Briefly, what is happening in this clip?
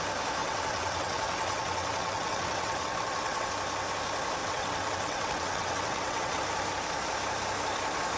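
Truck engine idling steadily.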